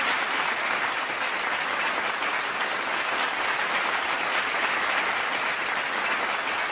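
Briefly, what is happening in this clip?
Steady applause of a crowd clapping, even and unchanging throughout.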